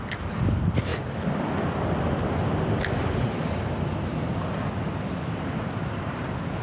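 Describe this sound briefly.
Steady wind rumble on the microphone outdoors by the water.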